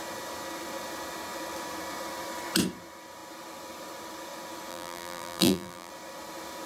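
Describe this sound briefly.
Hand hammer striking a blacksmith's punch held on red-hot steel on an anvil, hot-punching the rivet hole in a tong half. About eleven sharp blows.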